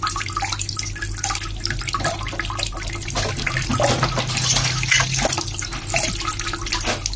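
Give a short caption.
Running water splashing with many separate drips and plops, over a steady low hum.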